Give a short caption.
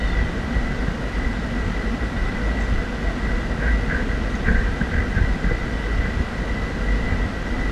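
Wind buffeting a handheld action camera's microphone: a steady, uneven low rumble, with a thin high whine running underneath and a couple of faint clicks.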